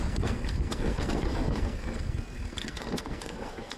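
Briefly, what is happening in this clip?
Commencal Meta Trail 29 mountain bike riding down a very rocky trail: tyres rolling over rock and the bike rattling, with many sharp knocks.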